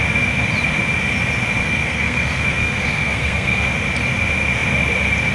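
Steady background noise: a constant high-pitched whine over a low rumble, with a few faint high chirps.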